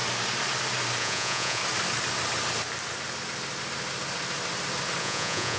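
Ford Escort ZX2's engine running at low speed as the car rolls up and stops, easing off a little about halfway through.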